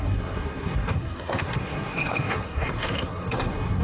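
Wind and sea rushing past a small sailboat under way, a steady low rumble, with irregular sharp clicks and knocks about every half second.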